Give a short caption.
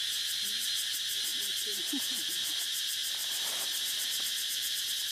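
Steady high-pitched insect chorus, a continuous buzzing drone with a fast even pulse.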